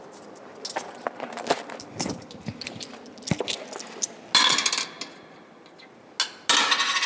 Domplatz, Salzburg, Österreich - empty dome
walk into the empty dome salzburg to ligth a candle